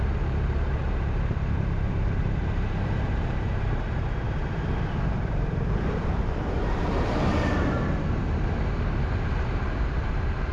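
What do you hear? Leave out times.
Steady rumbling road noise of a moving vehicle.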